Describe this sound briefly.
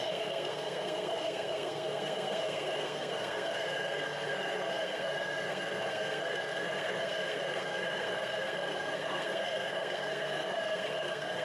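Simulated aircraft engine sound from a Robbe sound module played through a speaker inside an RC model Beaver's fuselage, running steadily.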